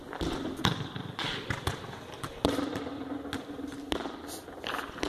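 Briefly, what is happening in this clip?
Soccer ball being kicked and bouncing on a concrete court: a series of sharp thuds at irregular intervals.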